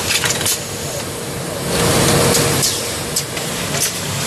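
KVAL 994-X hinge mortising machine at work: a steady hum of machinery with sharp clicks and knocks from its pneumatic actuators. A louder rush of noise comes about two seconds in and lasts under a second.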